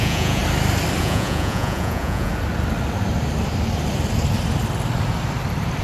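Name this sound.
traffic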